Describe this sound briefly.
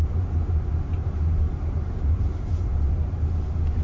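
Steady low road and tyre rumble heard inside the cabin of a Jaguar I-PACE electric car on the move, with no engine note.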